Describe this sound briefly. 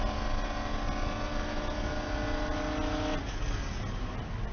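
In-cabin sound of a BMW Spec E46 race car's straight-six engine under racing load.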